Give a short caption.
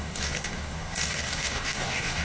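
Fresh turmeric root grated by hand on a coconut grater lined with banana leaf, pushed up and down in scratchy rasping strokes. A few scattered scrapes come first.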